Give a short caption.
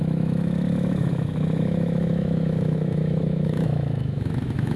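Vespa automatic scooter's single-cylinder engine, bored out to 63 mm and still being run in, running under way with road noise. Its pitch rises and falls gently as the throttle is eased on and off.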